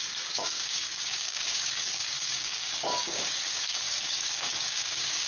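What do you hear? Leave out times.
Sausage links frying in oil in a cast-iron skillet: a steady, high sizzle. A few light metallic clicks come through as a sausage is turned with tongs.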